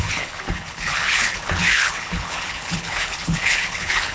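A spatula stirring and scraping through a thick, simmering pepper sauce in a frying pan: a wet swish about once a second, with soft knocks against the pan.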